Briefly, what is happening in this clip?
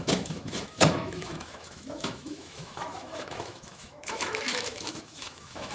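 A small blade slitting packing tape and cardboard on a delivery box, with irregular scraping, tearing and crinkling of the plastic wrap.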